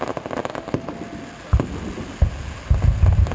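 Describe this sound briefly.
Aerial fireworks display. Scattered sharp bangs come first.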